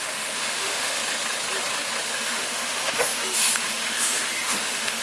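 Mercedes-Benz Unimog's diesel engine running steadily at low speed as the truck crawls through mud, with a sharp knock a little over three seconds in.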